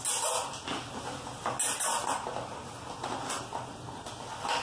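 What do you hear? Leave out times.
Hands working a bungee cord inside black plastic milk crates.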